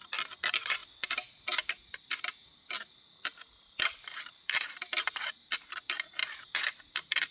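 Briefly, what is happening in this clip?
A pair of whitetail deer antlers rattled together by hand in repeated bursts of sharp clacking and grinding, imitating two bucks sparring to draw in a rutting buck.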